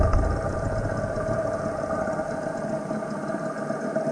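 Muffled underwater sound picked up by a GoPro in its waterproof housing on the seabed: a steady low hum with a few faint, steady whining tones and a couple of faint ticks near the start.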